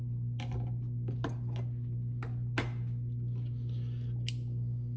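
Pocket folding knife being handled, its blade snicking open and shut: about six separate sharp metallic clicks, the loudest about two and a half seconds in, over a steady low hum.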